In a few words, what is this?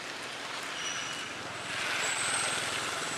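traffic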